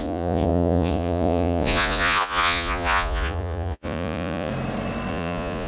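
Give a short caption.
A car tyre slowly rolling over and crushing candies, plastic lighters and paper cups in a string of short clips.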